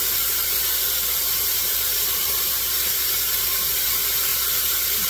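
Diced beef sizzling steadily in a hot pan on high heat, its released juices mostly boiled off so it is starting to brown.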